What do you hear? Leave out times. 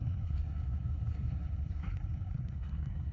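1996 Cadillac Seville STS's Northstar V8 heard from the exhaust, idling.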